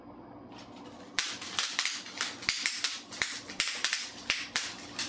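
Bubble wrap being popped by hand: a quick, irregular run of sharp pops, several a second, starting a little over a second in.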